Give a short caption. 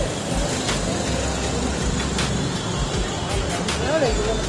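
Indistinct voices of a family group at close range over a steady low rumble, with occasional knocks from handling the phone.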